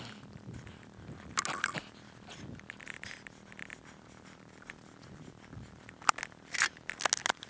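Plastic water bottle crackling and scraping as it is handled, then a quick series of sharp clicks and knocks from gear being picked up and handled in the second half.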